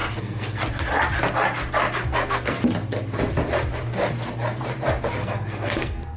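Scissors cutting through thin cardboard from frozen-pizza boxes: a quick, irregular run of crisp snips, several a second, over a steady low hum.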